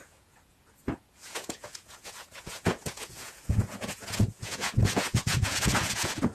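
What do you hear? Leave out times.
Irregular knocks, clicks and scraping of metal parts being handled on a Honda HS50 snowblower's handlebar frame.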